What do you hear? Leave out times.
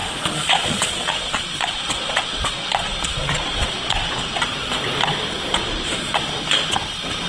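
Hooves of a ridden grey mare walking on tarmac: a steady clip-clop of sharp hoof strikes.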